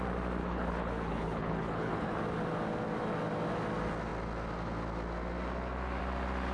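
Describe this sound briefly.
Paramotor engine and propeller running steadily in flight.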